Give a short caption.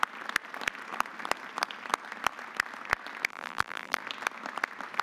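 Large crowd applauding steadily, with many individual sharp claps standing out close by.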